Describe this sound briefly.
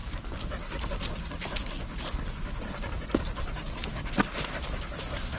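Dogs panting close by, with a few light sharp cracks from footsteps on dry leaf litter.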